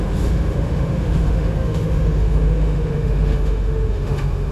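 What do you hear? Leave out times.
Volvo B7TL double-decker bus under way, heard from the upper deck.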